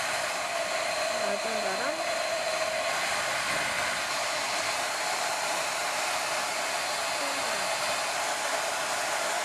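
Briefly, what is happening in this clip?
JMW MA6001A hair dryer running, a steady rush of blown air.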